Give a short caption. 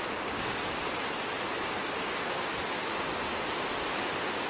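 Steady rushing of a fast mountain river, the Ganga's headwater at Gangotri, an even noise of water with no break.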